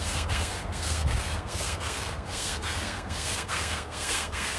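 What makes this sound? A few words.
rubbing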